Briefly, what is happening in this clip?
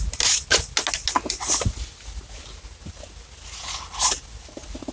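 Scattered clicks and rustling handling noises.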